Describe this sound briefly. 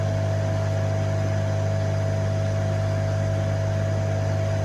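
Hot air rework station blowing steadily on a circuit board: an even hum with a constant tone above it. This is the reflow stage, as the solder paste under the surface-mount resistors melts and flows.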